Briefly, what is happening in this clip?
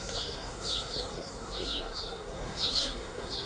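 Garden birds calling.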